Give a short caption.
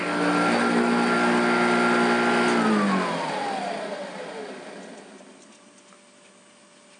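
Hoover Junior upright vacuum cleaner running with a steady whine.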